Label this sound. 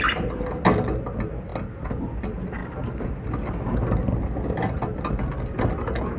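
budgerigar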